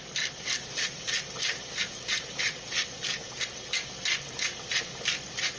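Pepper mill grinding black pepper over a pan, a steady run of grinding strokes at about three a second.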